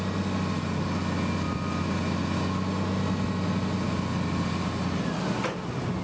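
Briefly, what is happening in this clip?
Valtra tractor engine run up to higher revs to drive the hydraulics tipping a loaded silage trailer.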